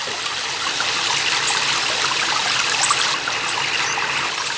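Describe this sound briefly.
Small shallow stream trickling and burbling over stones, steady throughout.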